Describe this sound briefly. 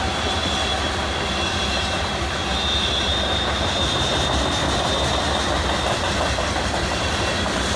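A Union Pacific freight locomotive sounds its horn, a chord of several steady tones, as it approaches and passes.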